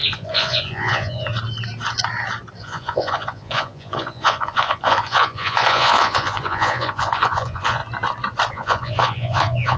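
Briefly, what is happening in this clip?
Small screwdriver turning screws out of a plastic rechargeable emergency torch housing: a long run of quick clicks, creaks and scrapes from the screws and the plastic body being handled.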